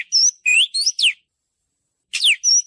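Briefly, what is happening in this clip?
Oriental magpie-robin singing.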